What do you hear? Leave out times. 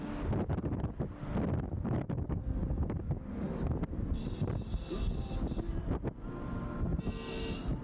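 Car interior road and engine noise while driving, with wind buffeting the microphone.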